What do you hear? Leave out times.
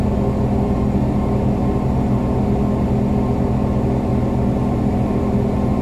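Crane's engine running steadily at constant speed, heard from inside the operator's cab: an even low hum that holds the same pitch throughout.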